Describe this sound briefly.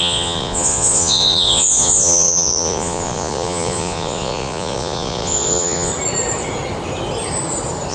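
Small songbirds chirping and trilling, several at once, over a faint steady hiss.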